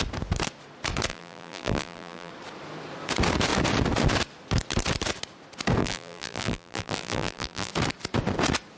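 Marker writing on a whiteboard: a quick, irregular series of scratchy strokes and taps, with short gaps between letters and words.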